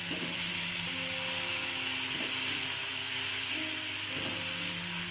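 Metal spoon scraping and stirring hyacinth bean pods in a metal kadhai, a steady rub and scrape over the frying sizzle of the spiced vegetables.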